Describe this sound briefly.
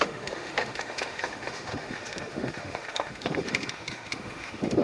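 Horse-drawn manure spreader at work behind a pair of draft horses.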